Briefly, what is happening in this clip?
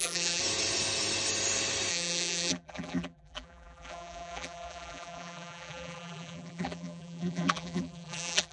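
Vacuum cleaner with a narrow tube attachment running with a steady whine, sucking water out from around the ignition coil ends and spark plug ports of a Hyundai i20 engine.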